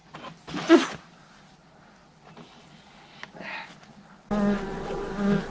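A flying insect buzzing close to the microphone. It passes with a brief falling buzz about half a second in, then hovers with a steady buzz from about four and a half seconds in.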